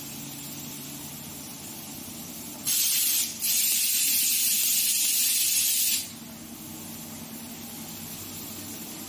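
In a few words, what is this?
gas hiss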